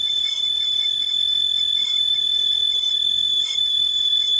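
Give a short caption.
Lathe cutting tool squealing as it faces a spinning steel flour-mill bearing cup.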